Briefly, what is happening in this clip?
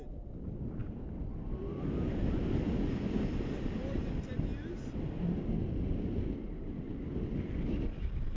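Wind buffeting the camera's microphone in flight under a tandem paraglider, a loud steady low rushing with scattered small knocks.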